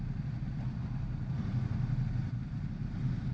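Ducati XDiavel's 1262 cc V-twin idling steadily at a standstill, a low even rumble.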